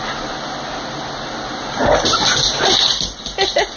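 Dogs play-wrestling: a run of short whines and yips mixed with scuffling, beginning about halfway through after a quiet start.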